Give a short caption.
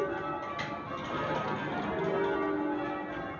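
Heavy ring of ten church bells (Thomas Janaway 1772 and John Warner & Sons 1879, tenor 31 cwt in C#) ringing rounds, heard from the ringing chamber below. The bells strike one after another in a steady repeating order.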